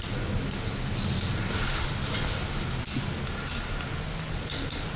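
A few scattered sharp metallic clicks as the small metal strain-relief clamp for a range power cord is handled and turned in the fingers, over a low steady hum.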